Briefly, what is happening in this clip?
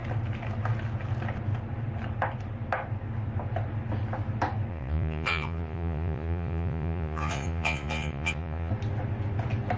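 Spatula stirring and scraping thick, sticky matcha mochi dough in a stainless steel saucepan, with frequent irregular clicks and knocks of the spatula against the pan's side. A steady low hum runs underneath.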